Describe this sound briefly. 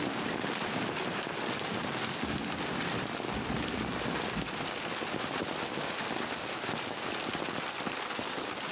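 Hail and heavy rain pelting down.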